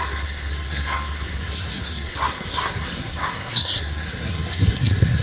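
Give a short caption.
Outdoor field ambience.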